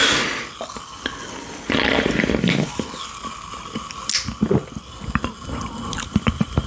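Close-miked sips of carbonated cherry cola from an aluminium can: a slurp right at the start and another about two seconds in, followed by swallows and scattered wet mouth clicks.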